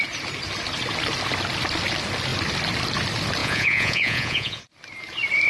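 Nature ambience: a steady wash of outdoor noise like flowing water, with a few short bird chirps at the start and again around three and a half seconds in. The sound cuts out for a moment near the end and starts over with the same chirp.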